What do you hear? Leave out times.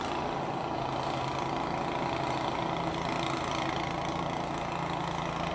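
Ram 3500 pickup truck carrying a plow blade and salt spreader, its engine running steadily as it drives slowly by.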